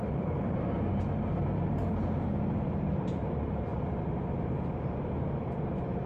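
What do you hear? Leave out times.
Inside a Solaris Urbino 12 city bus.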